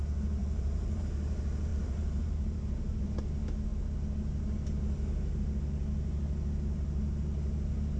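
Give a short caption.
Helicopter heard from inside the cabin: a loud, steady, deep drone of rotor and turbine engine.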